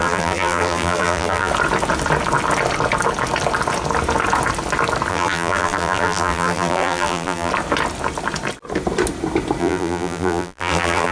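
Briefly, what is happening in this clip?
Braising liquid of Korean beef short ribs (galbi-jjim) boiling in a shallow pot, a dense bubbling crackle.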